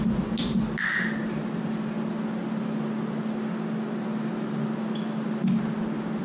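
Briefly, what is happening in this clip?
Spice bottles being handled while fish fillets are seasoned, with short clicks and knocks as bottles are picked up, opened and set down on the countertop.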